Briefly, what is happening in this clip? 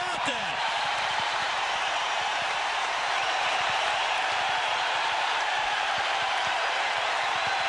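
Large baseball-stadium crowd cheering and clapping on its feet, a steady wash of crowd noise.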